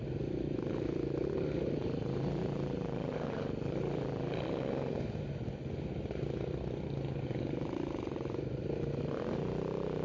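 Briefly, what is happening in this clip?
Off-road dirt bike engine running on a rough trail, its pitch rising and falling with the throttle.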